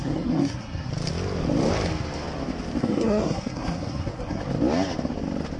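Dirt bike engine running, revving up and down repeatedly as the throttle is worked over rough ground, with a few short knocks and clatter from the bike over rocks.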